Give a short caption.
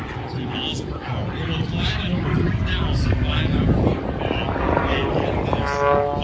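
Aerobatic propeller plane's 330-horsepower piston engine running hard through its manoeuvres.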